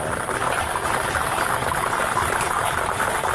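Lottery balls clattering nonstop as they are mixed inside a clear spherical drawing machine, a dense, even rattle of many small knocks before a ball is drawn.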